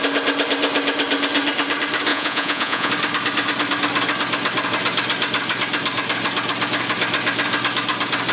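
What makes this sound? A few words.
impact wrench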